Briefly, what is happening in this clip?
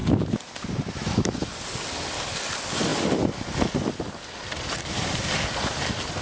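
Wind buffeting the microphone of a camera carried by a moving skier.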